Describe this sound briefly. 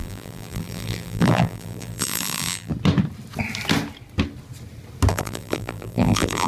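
Dry dog kibble rattling and clattering in a plastic storage bin as it is handled and scooped.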